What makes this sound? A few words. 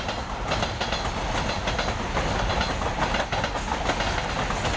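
freight train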